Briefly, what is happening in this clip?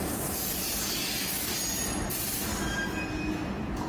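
New York City subway R62A train pulling into a station on a curve, its wheels rumbling and clattering on the rails.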